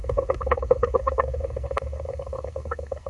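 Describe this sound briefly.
Underwater bubbling of a scuba diver's exhaled breath leaving the regulator exhaust.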